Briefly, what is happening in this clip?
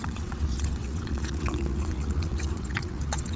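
A pig biting into and chewing a soft taco with tomato and avocado, with quick irregular chomping clicks.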